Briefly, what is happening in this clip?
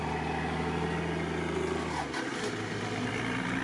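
Engine of the MEGA-UAZ, a UAZ on huge mud tyres, running steadily.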